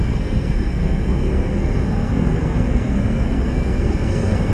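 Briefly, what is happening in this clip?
Steady wind rumble on the microphone mixed with the scooter's engine and road noise while riding in traffic.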